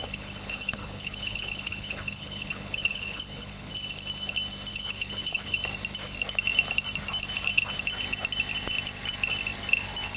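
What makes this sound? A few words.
dog bell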